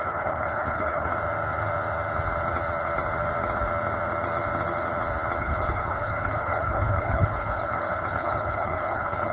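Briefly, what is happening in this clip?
The OS 55HZR nitro engine of an RC helicopter idling steadily on the ground.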